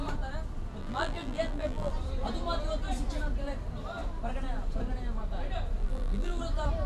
Hospet, Bus station, Waiting in The Bus
India, Karnataka, Bus, Bus station